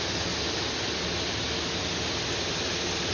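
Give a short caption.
Magnum Gravity pre-roll centrifuge running at full speed: a steady rush of air from the spinning rotor over a low motor hum.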